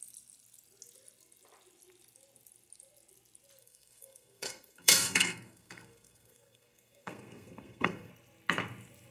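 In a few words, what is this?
frying egg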